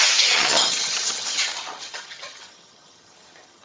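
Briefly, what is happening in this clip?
A fire-extinguisher-tank air cannon fires a cast lead slug into a CRT television.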